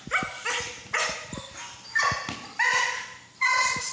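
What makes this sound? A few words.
dog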